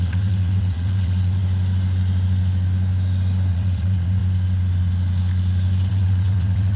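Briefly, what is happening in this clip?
Self-propelled potato harvesters (Dewulf RA 3060 and Grimme Varitron 270) running as they lift potatoes, giving a steady, loud low engine drone.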